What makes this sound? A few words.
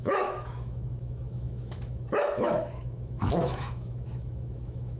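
dog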